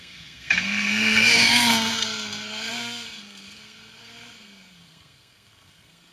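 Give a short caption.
Rally car on a gravel forest stage. Its engine is heard at a distance with the revs rising and falling.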